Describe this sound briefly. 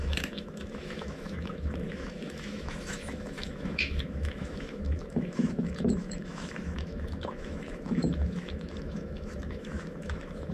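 Several kittens eating dry kibble from ceramic bowls: soft, irregular crunching and small clicks throughout.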